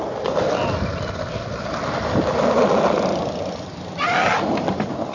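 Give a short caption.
Skateboard wheels rolling over rough concrete with a continuous grinding rumble, broken several times by sharp clacks of the board popping and landing.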